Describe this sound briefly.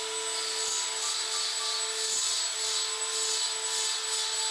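Hand-held rotary tool running at a steady high whine, its small burr grinding into antler with an uneven, scratchy sound that comes and goes as the tool is worked in short strokes to engrave a design.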